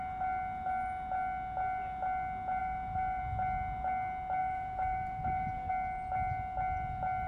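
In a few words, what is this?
crossing bell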